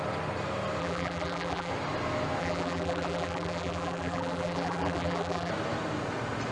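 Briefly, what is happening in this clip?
Caterpillar 329E hydraulic excavator working.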